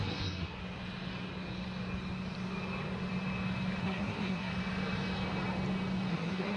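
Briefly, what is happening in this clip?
Claas Lexion 780 combine harvester running while it cuts wheat and unloads grain through its auger into a chaser bin, with a John Deere 6215R tractor running alongside: a steady engine drone.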